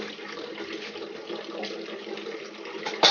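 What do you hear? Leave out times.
Water running steadily from a tap as someone washes.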